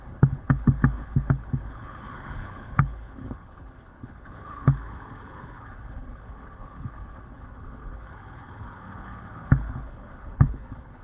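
Yamaha motorcycle engine running low and slow over rough ground. Sharp knocks and thumps come as the bike jolts over loose rocks and dirt: a quick cluster early, then single knocks every few seconds.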